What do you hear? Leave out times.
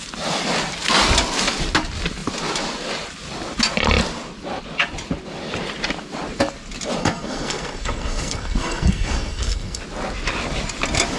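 Pigs grunting close by, mixed with repeated knocks and clanks from an aluminium ladder and the rustle of dry brush as someone climbs over a wire fence.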